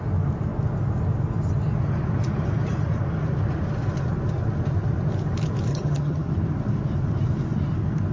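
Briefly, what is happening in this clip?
Steady cabin noise of a Boeing 747-8 airliner in flight, heard from an economy seat: a constant low rumble of engines and airflow. A few faint light rustles or clicks of handled snack packaging sit on top.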